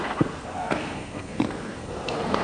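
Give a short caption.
A quick tennis rally of about four racket strikes on the ball: serve, return and volleys, the serve the loudest. The point ends with a winning touch volley, and the crowd's applause swells and holds loud.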